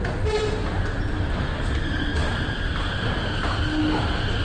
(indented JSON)
{
  "title": "Shulin Station, New Taipei City - walking into the Station",
  "date": "2012-06-20 11:50:00",
  "description": "Take the escalator, Escalator noise, walking into the Station\nBinaural recordings\nSony PCM D50 + Soundman OKM II",
  "latitude": "24.99",
  "longitude": "121.42",
  "altitude": "21",
  "timezone": "Asia/Taipei"
}